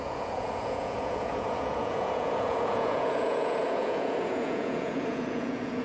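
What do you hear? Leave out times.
Turbine of a model F/A-18 Hornet RC jet running as the jet taxis: a steady rushing jet noise with a high whistle that glides down, rises and falls again.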